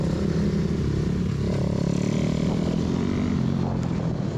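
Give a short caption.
A 125 cc four-stroke pit bike engine heard from the rider's seat on track. It is running hard throughout, its pitch rising and falling over and over as the throttle opens and closes.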